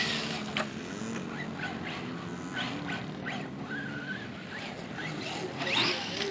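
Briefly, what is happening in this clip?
Brushless electric motor of a Traxxas Stampede 4x4 RC truck (2400 kV motor on a Mamba Max Pro controller) whining as it is throttled up and eased off, the pitch rising and falling.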